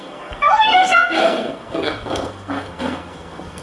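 Yorkshire terrier whining: a few high, wavering whimpers in the first two seconds, then fainter.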